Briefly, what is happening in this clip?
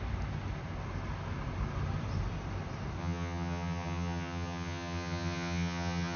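Steady road and engine noise heard inside a moving taxi's cabin, a low hum under a rushing haze.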